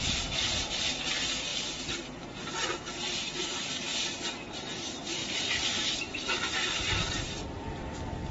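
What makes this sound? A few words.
birds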